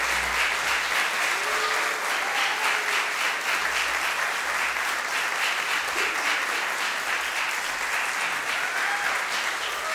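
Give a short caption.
Concert audience applauding in a hall, a steady sustained clapping.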